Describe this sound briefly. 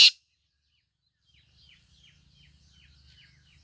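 Caged black francolin calling.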